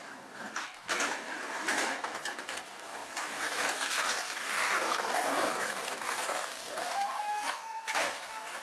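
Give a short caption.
Skateboard wheels rolling over concrete pavement.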